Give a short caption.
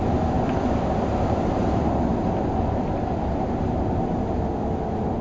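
SOR C 9.5 bus's diesel engine running under way, heard from inside the passenger cabin together with tyre and road noise. The low engine drone changes pitch a few times.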